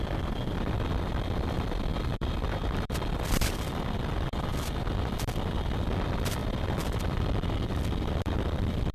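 Loud, steady rumbling noise from an FPV aircraft's analog video-link audio, with a few sharp crackles, the largest about three and a half seconds in, and several brief dropouts, typical of a weak analog radio signal.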